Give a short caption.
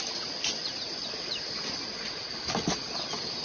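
Countryside ambience: a steady high insect drone with scattered light clicks, rustles and knocks, as of dry thatch leaves being handled and footsteps.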